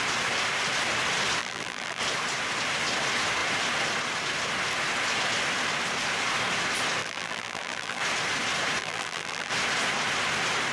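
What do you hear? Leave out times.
Heavy downpour of rain and hail falling steadily on trees and foliage, a dense, even hiss with no let-up.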